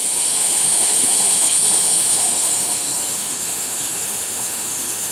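Steady high-pitched hiss of a trail camera's night-time audio, a little louder in the first few seconds.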